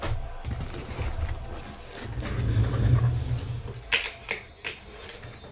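Handling noise from clear plastic wrapping rustling inside a cardboard box, with a few sharp clicks about four and four and a half seconds in, over a low steady hum.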